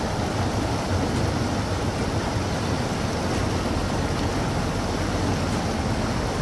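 Steady rush of a fast river tumbling in white-water cascades through a narrow rock gorge.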